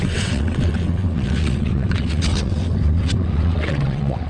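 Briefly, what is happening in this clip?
Outboard motor of a small aluminium fishing boat running at low speed, a steady low hum with scattered light clicks.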